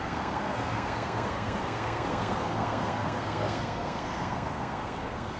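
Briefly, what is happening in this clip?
Steady, loud rumble of vehicle noise with a low hum underneath.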